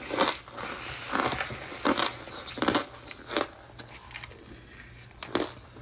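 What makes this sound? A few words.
cornstarch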